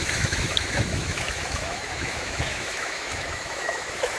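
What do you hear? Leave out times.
Seashore ambience: sea water washing and trickling among rocks.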